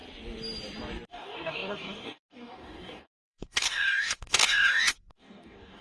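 Bits of voices broken by abrupt cuts, then two loud, shrill high-pitched sounds about 0.7 s long each, one right after the other, with a dipping-and-rising pitch.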